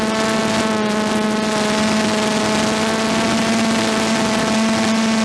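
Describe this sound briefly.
DJI F330 quadcopter's brushless motors and propellers humming steadily in flight, heard close up from the onboard camera.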